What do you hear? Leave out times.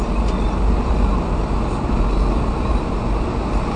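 A car moving at highway speed: steady road, tyre and engine noise from inside the cabin.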